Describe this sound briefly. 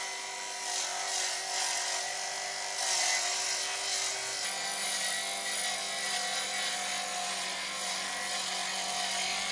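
Bench circular saw running steadily with a held whine, its spinning blade ripping a wooden board lengthwise.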